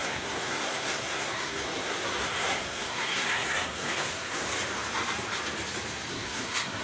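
Freight train of covered hopper cars rolling by, steel wheels clicking over rail joints above a steady rumble and rattle, with one sharp click near the end.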